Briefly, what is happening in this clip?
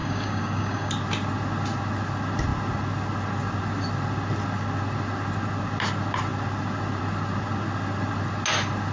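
Steady electrical hum of an induction hob heating oil in a wok, with a few scattered clicks and knocks of a utensil against the pan.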